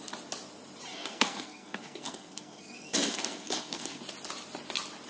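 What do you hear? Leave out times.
Box cutter blade slitting packing tape along a small cardboard box, with irregular scratchy scraping strokes and cardboard rustling and knocks.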